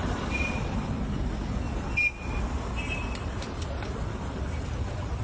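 Steady low rumble of road traffic, with a few short high toots or beeps and a sharp knock just before two seconds in, followed by a few light clicks.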